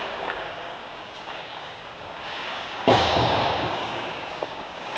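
Ice hockey play echoing around an indoor rink: faint knocks of sticks and puck, then one loud slam about three seconds in that rings on for about a second, with a few smaller knocks after it.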